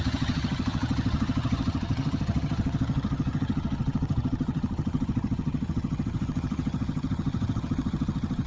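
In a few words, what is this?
motorcycle exhaust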